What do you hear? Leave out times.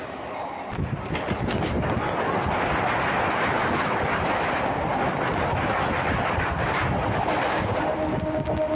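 An electric multiple-unit local train running at speed, heard from its open doorway: wheels clattering over the rail joints and a rush of wind. A freight train of hopper wagons passes close by on the next track.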